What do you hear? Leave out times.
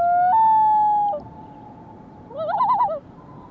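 Common loons calling.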